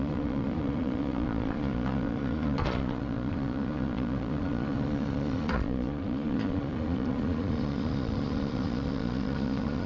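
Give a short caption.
Excavator's diesel engine running steadily under load while digging, a constant drone, with a few sharp knocks scattered through it.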